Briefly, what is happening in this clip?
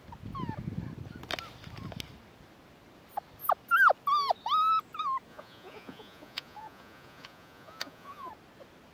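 Border Collie puppies whimpering and squeaking in play.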